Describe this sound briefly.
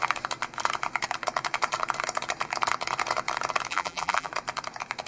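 Typing on a Menhir 40% keyboard fitted with Kailh Midnight Pro silent tactile switches, a polypropylene plate, DSS Sencillo keycaps and a Poly-fil-dampened case: a continuous stream of keystrokes.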